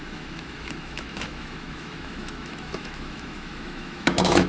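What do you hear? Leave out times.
Vacuum-sealed plastic meat package being handled and snipped open with kitchen shears: scattered crinkles and small clicks over a steady low room hum.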